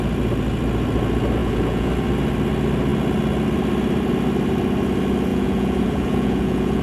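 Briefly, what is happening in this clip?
Reynolds-Boughton RB44 truck's diesel engine running steadily as the truck drives through snow, a low even engine note throughout.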